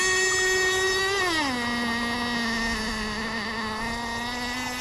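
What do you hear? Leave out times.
Two-stroke nitro glow engine (Kyosho GT32 marine) of an RC boat running under way, set rich and loud.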